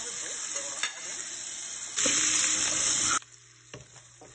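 Chopped red onions, butter and oil sizzling in a hot stainless steel pan while the onions are stirred, the onions sweating. The sizzle grows louder for about a second, then drops away suddenly about three and a half seconds in.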